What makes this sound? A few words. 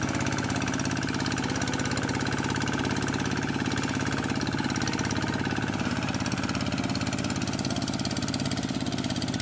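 tractor engine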